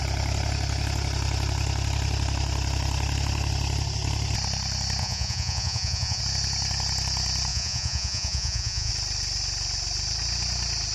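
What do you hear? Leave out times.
Mahindra 275 DI tractor's three-cylinder diesel engine running steadily under load as it pulls a tine cultivator through dry soil.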